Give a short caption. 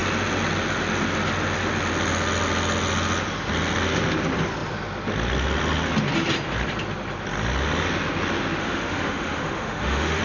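Diesel engine of a front-end loader running steadily at the foot of a large leaning oak.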